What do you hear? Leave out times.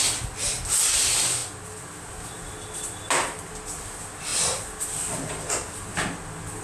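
Rustling and handling noises off to the side: several short swishes.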